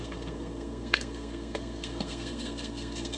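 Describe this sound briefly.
Steady low hum of the kitchen.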